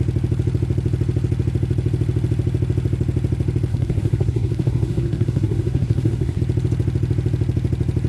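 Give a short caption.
Trailmaster Challenger 300 go-kart's engine running steadily at idle while the adjustment screws on its newly fitted carburetor are turned.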